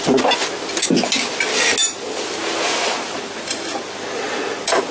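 Metal lathe cross-slide parts being handled and fitted by hand, with light clinks and scrapes: a cluster of knocks in the first two seconds, then two sharp clinks near the end.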